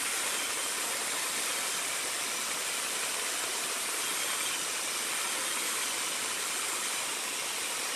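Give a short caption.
A woodworking power tool running steadily with a hissing, rushing noise and a faint wavering whine over it.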